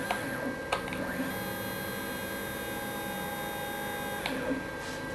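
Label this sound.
stepper motor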